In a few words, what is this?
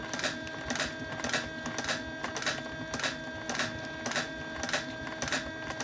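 turn counter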